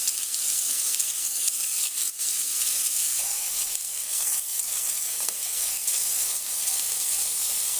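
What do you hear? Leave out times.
Chicken pieces sizzling as they fry in hot oil in a ceramic-coated pan on an induction cooktop.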